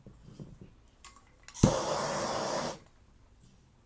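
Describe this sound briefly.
Bernzomatic handheld propane torch fired in short bursts.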